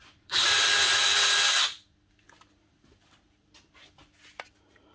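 DeWalt cordless drill's motor and gearbox running in one loud burst of about a second and a half, spinning the spindle to unscrew a chuck that has been cut through to its threads. Light handling clicks follow.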